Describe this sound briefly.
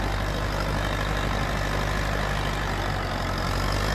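IMT 577 DV tractor's diesel engine running steadily under load as it pulls a three-shank subsoiler through the soil.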